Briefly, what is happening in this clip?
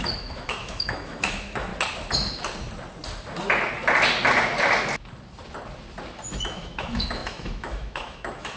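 Table tennis rallies: the ball clicking off the bats and the table in quick runs, with short high squeaks that fit sports shoes on a hall floor.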